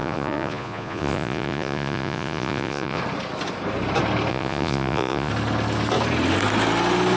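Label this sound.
truck engine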